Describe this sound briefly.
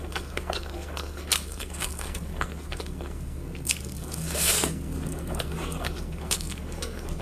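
Close-miked eating of curry and rice by hand: chewing with many short, sharp wet mouth clicks and an occasional crunchier bite, over a steady low hum.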